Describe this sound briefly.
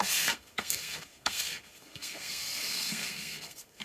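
Hands sweeping and rubbing across the protective sheet of a diamond painting canvas: a run of dry swishing strokes of uneven length.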